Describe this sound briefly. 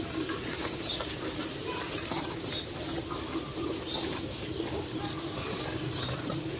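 Small birds chirping.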